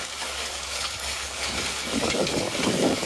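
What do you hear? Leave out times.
Rain and hail pelting down in a storm: a loud, dense hiss full of sharp ticks from the hits.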